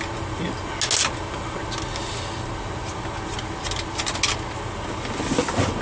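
Small metallic clicks and clinks of a screwdriver and screws on the underside of a Dell Inspiron N5110 laptop, with one sharp, bright clink about a second in and a few lighter ticks later.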